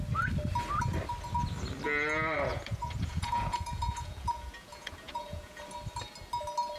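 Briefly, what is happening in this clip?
A herd of goats on the move, with an animal bell ringing over and over.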